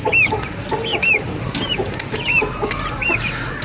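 Chickens clucking softly in short low notes, with repeated short high chirps and a few faint clicks.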